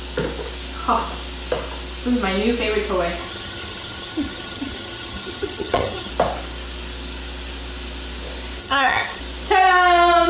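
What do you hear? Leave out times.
Light clicks and knocks of kitchen utensils and dishes over a faint steady hum.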